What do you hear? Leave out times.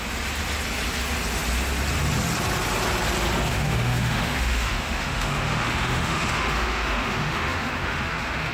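Heavy rain hissing down on the street, with a car driving past on the wet road.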